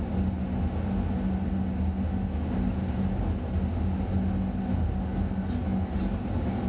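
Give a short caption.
Train running steadily along the track, heard from inside the driver's cab: a constant low hum and rumble.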